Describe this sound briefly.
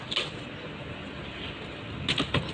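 A cardboard box being opened.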